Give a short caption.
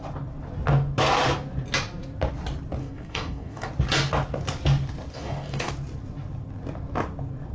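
Hands opening and unpacking an Upper Deck The Cup metal card tin: irregular clicks, taps and knocks of the tin and its lid, with a few short scraping slides.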